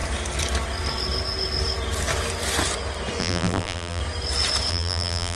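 Light rustling and clicking of plastic wrap as a rechargeable fan's base and pole are handled, over a steady low hum. A thin high tone sounds for about a second, twice.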